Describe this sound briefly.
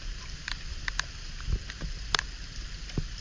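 Rain falling on open water, a steady hiss with scattered sharp drip ticks.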